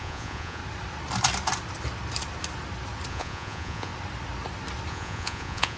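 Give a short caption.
Small clicks and taps of a miniature toy pizza being handled, set into a tiny cardboard pizza box and the box lid folded shut.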